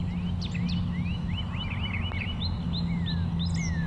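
Birds chirping, a string of short whistled calls that glide up and down. About halfway comes one sharp click: a putter striking a golf ball.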